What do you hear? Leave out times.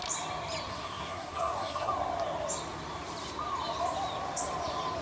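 Chorus of many animals calling at once, their overlapping calls running on without a break.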